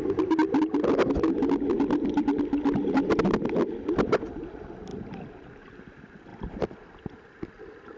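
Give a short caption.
Muffled underwater water noise.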